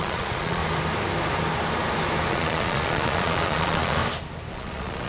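Medium-duty truck's diesel engine running as it passes on a rain-wet road, its tyres hissing on the wet asphalt. About four seconds in there is a sharp click, and the sound drops to a quieter, duller traffic hum.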